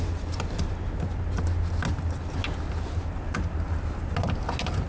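A few faint plastic clicks and knocks as the factory OBD2 connector's tabs are squeezed and the connector is worked out of the dash panel, over a steady low hum.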